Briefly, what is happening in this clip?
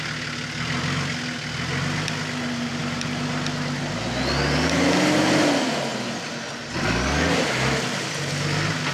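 Four-wheel-drive wagon's engine revving in repeated surges as it climbs a steep, rutted mud hill.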